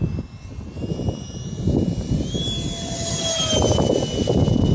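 A 64mm electric ducted fan RC jet whining high overhead. The whine climbs in pitch a little past halfway, then eases slowly down as the jet passes. Underneath is a low gusty rumble that grows stronger near the end.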